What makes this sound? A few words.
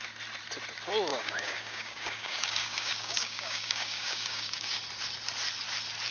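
wind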